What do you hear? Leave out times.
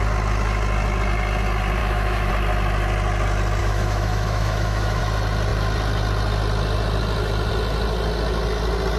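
Diesel engine of heavy earthmoving equipment running steadily.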